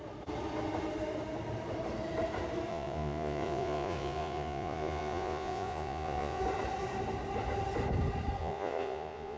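Keihin-Tohoku Line E233 series electric train running by on the adjacent track: a steady electric motor whine that rises slowly in pitch, with a few clacks of wheels over rail joints and a thump about seven and a half seconds in.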